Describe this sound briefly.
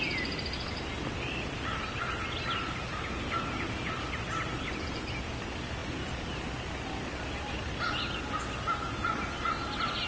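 Wild turkey gobblers gobbling, faint, in several rattling bursts.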